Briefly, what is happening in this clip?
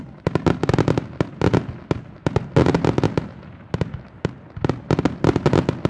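F.lli Di Ponio aerial firework shells bursting: a handful of separate loud bangs, each echoing away.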